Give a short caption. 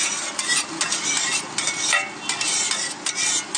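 Steel spatula scraping and pushing scrambled egg across a large flat griddle (tawa) into a steel bowl, with quick metal-on-metal scrapes and clinks over the sizzle of hot oil.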